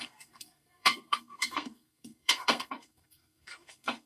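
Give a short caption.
Metal spoon clinking and scraping against a non-stick paniyaram pan and a metal bowl as cooked paniyaram are lifted out one by one.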